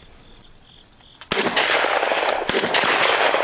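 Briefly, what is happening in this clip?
Shotgun shots at doves.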